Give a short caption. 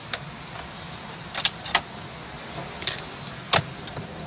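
Plastic and metal steering-column parts of a Toyota Avanza being handled and fitted back together: scattered sharp clicks and clinks, a dozen or so at uneven intervals, over a steady background hum.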